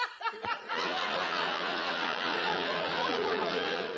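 A few short laughs from one voice, then a studio audience laughing together for about three seconds.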